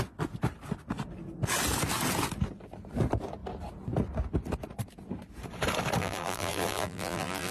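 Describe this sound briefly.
Plastic snack wrappers crinkling as packets and small boxes are handled and set into clear plastic bins, with light clicks and knocks. It comes in stretches of dense rustling with sparser clicks between them.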